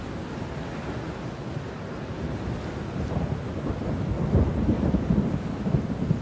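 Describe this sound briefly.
Steady heavy rain with thunder.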